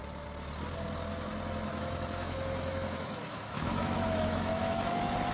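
Massey Ferguson 385 tractor's four-cylinder diesel engine labouring as it pulls a fully loaded wood trolley. It becomes suddenly louder and higher-pitched about four seconds in.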